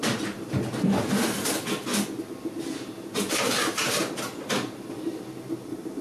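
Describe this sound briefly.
Scattered kitchen knocks and clatter from things being handled off to the side.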